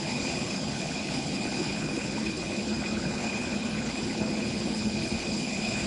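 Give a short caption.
Airliner jet engines: first a steady high-pitched whine on the apron.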